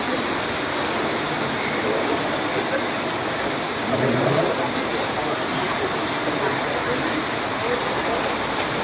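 Steady background hiss of a large gathering, with faint, indistinct murmuring voices rising briefly about four seconds in.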